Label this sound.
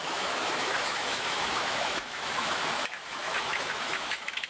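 stream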